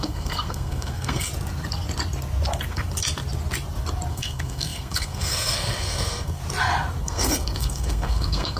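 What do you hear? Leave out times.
Close-miked slurping and chewing of thick rice noodles in a spicy sauce: wet smacks and many small clicks, with a longer slurp late on.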